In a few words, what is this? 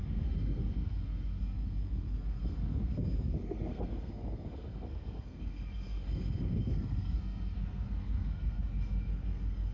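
diesel locomotive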